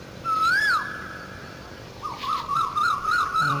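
High whistled calls: a short rise-and-fall whistle, then a held note that fades, then from about halfway a warbling note wavering about four times a second.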